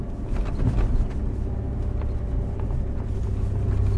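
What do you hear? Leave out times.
Jeep Wrangler TJ's 4.0-litre straight-six running steadily as the Jeep drives over a rough, unmaintained trail. A low engine and driveline drone carries throughout, with scattered knocks and rattles from the suspension and body over bumps.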